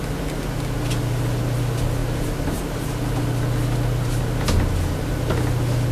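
Steady low hum of room noise, with a few faint clicks and light sounds of a paintbrush working paint on the palette and canvas.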